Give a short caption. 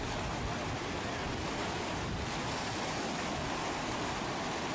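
Ocean surf breaking and washing in a steady rush, with wind on the microphone.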